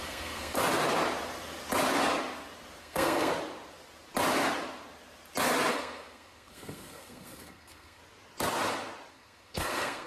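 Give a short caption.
Blue plastic stackable industrial crate (model 5510) slammed hard against a concrete floor again and again in a strength hit test.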